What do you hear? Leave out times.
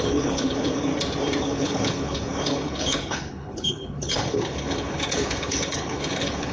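SIEG SC4 mini lathe running a threading pass on a brass workpiece: a steady motor and gear-train hum with many sharp ticks and clicks.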